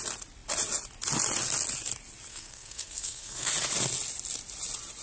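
Dry, papery crinkling and rustling in several short bursts as a wasp nest's paper comb inside an old wooden beehive is handled.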